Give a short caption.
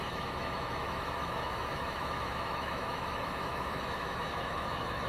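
Handheld heat gun blowing steadily onto a tumbler's wet epoxy coat to warm it, a constant even whoosh of fan and hot air.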